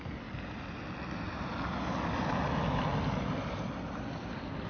Sound effects > Vehicles
A car passing by from distance near insinnöörinkatu 60 road, Hervanta aera. Recorded in November's afternoon with iphone 15 pro max. Road is wet.